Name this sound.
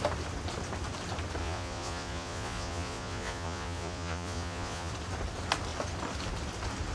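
rain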